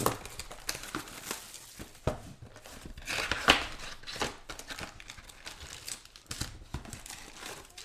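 Plastic shrink-wrap crinkling and tearing as a sealed trading-card box is unwrapped and opened, with a few sharp clicks as the box and foil packs are handled.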